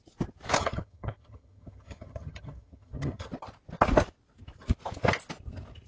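Hands fitting a rain shower head onto its wall arm and connecting the handheld shower wand and hose: scattered light clicks, knocks and rubbing of metal and plastic fittings at irregular intervals, the loudest knock about four seconds in.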